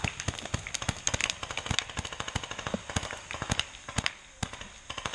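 Paintball markers firing in rapid, irregular volleys of sharp pops, several a second from more than one gun, thinning out about four seconds in.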